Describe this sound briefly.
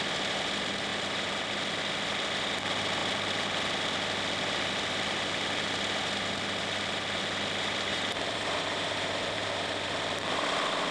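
Metal lathe running, spinning a steel rod that is being turned down by a cutting tool: a steady motor hum under a broad machining hiss.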